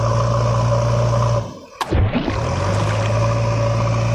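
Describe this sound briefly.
A steady, loud engine drone that changes pitch and tone several times.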